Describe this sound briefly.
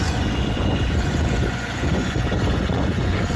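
Compact tractor engine running steadily at idle while its front plow blade is angled from side to side.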